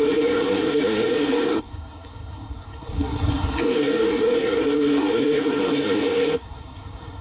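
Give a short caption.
Miniature train locomotive sounding its chime horn while it runs along the track: two long blasts, a short toot, another long blast and a final short toot, the long-long-short-long pattern used for a grade crossing. A steady low rumble of the running train and its wheels on the rails continues between the blasts.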